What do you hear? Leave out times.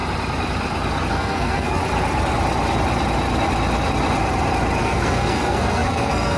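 Scania P420 tridem hook-lift truck's diesel engine running steadily.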